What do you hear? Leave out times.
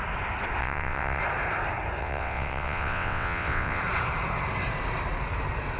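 Airbus A321's twin CFM56 turbofan engines as the jet lands and rolls out.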